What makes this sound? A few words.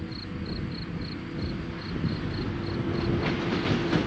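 train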